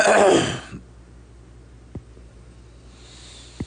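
A man clears his throat once, loudly, in the first second. Then only faint room noise with a couple of small clicks.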